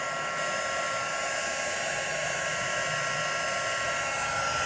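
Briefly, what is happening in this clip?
Handheld craft heat tool (embossing heat gun) running steadily, an even rush of blown air with a steady whine, blowing hot air over the wet watercolour paper to dry it.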